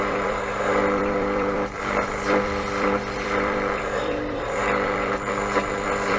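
Panasonic RF-2400 portable radio's speaker giving steady static with a buzzing interference hum, tuned with no station coming in.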